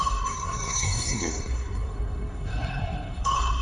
Binaural recording of site-specific performance in the tunnels below this square, made at the end of the 'Urban Sound Ecology' workshop organized by the Muzeum Sztuki of Lodz Poland. Speakers were placed in the square for the public to listen.
Łódź, Poland, 10 April, ~19:00